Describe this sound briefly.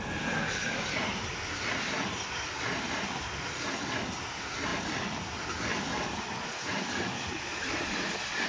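Freight train passing close by, a run of empty container flat wagons rolling past with their wheels clattering on the rails.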